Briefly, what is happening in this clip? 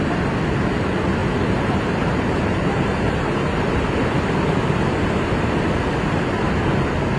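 A river in full flood: muddy floodwater rushing past in one steady, unbroken noise.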